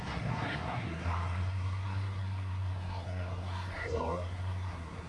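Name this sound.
crowd and engine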